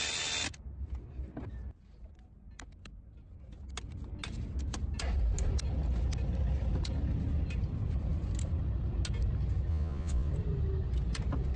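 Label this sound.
ratchet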